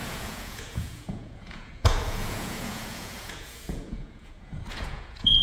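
T-bar applicator swishing across a hardwood floor as it spreads wet polyurethane, in two long strokes that each start abruptly and fade out. Near the end a knock with a short metallic ring, the loudest sound, as something is set down on the floor.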